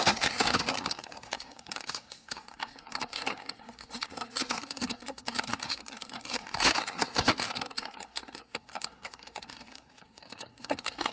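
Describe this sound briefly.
Constant irregular rattling, knocking and rustling from a camera mounted on a Nerf Quadshot blaster as the blaster is jostled and carried about.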